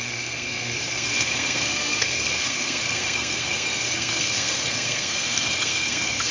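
Hot oil sizzling and bubbling steadily around oliebollen dough fritters deep-frying in a pot.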